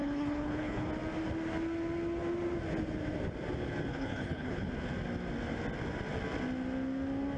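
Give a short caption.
Legend race car's Yamaha 1250 cc four-cylinder motorcycle engine at racing speed, heard onboard.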